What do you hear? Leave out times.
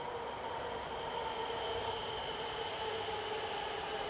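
E5 series Shinkansen train pulling in alongside the platform and slowing, a steady rush of running noise with a high whine and several tones that slowly drop in pitch as it decelerates.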